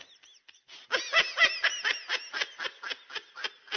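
High-pitched laughter: a rapid run of short giggling pulses, about four to five a second, faint at first and louder from about a second in.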